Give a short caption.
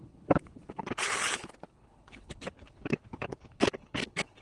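Boards and plywood being knocked into place and fastened with a cordless drill: a string of sharp knocks and clicks.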